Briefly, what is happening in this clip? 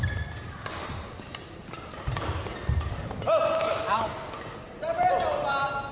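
Badminton rally: repeated sharp racket strikes on the shuttlecock, with short squeaks of shoes on the court mat.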